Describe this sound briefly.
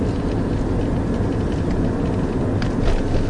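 Steady low road and engine rumble inside the cabin of a car driving at moderate speed.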